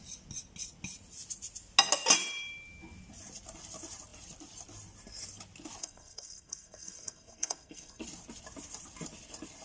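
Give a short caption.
A wire whisk beating pancake batter in a stainless steel mixing bowl: fast, steady ticking of the wires against the bowl.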